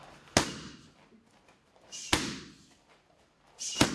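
A kickboxer's strikes landing on leather Thai pads: three hard smacks about a second and a half apart, the last one a kick, each with a short echo in the room.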